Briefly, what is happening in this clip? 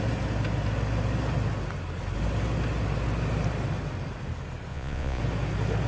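Jeep Wrangler LJ's 4.0-litre straight-six engine pulling at crawling speed over rocks and mud.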